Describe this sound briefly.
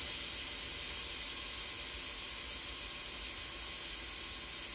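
A cheap tambourine's jingles, picked up by a laptop mic and fed through the Airwindows Galactic2 reverb set to long sustain, build into a bright, high-pitched shimmering wash. It swells in several steps.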